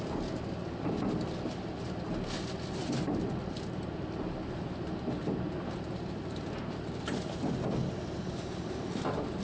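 Running noise heard inside a KiHa 185 series diesel railcar at speed: a steady rumble, with a wheel clack over a rail joint every few seconds.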